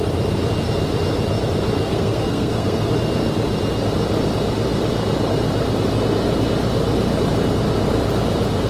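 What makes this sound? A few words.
aircraft engine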